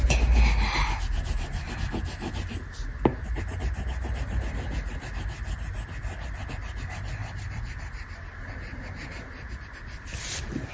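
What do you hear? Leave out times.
A crayon scribbling quickly back and forth on paper, filling in a large area with colour in fast, scratchy strokes.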